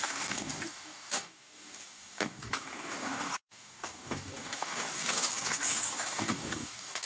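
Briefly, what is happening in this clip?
Stunt scooter wheels rolling on asphalt and ramps, with sharp metal-and-wood clacks of the scooter hitting the ramp and landing.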